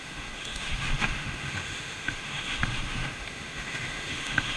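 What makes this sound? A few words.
waves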